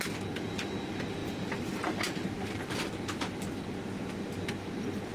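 Steady rumble and hum of a Boeing 737 MAX's cabin air systems in the galley. Scattered light clicks and taps come from plastic cups and a plastic water bottle being handled.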